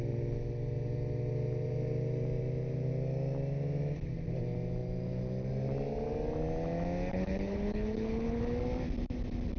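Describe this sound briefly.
Sport motorcycle engine heard from the rider's helmet camera, with wind rushing on the microphone. The engine holds a steady note.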